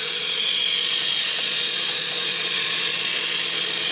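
Toy 3.5-channel remote-controlled helicopter in flight: the steady high whine of its small electric motors and spinning main rotors.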